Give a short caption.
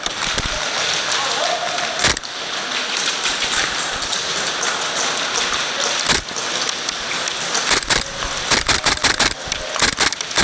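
Airsoft guns firing.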